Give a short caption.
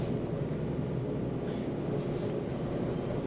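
Orion VII Next Generation transit bus's Cummins ISL diesel engine, heard from inside the passenger cabin while the bus drives.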